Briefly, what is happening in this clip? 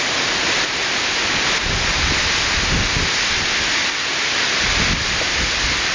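Steady downpour of tropical-storm rain with heavy wind, hissing on wet ground and decking.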